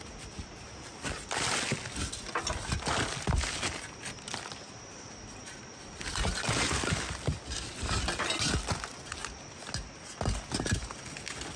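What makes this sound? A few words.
clay bricks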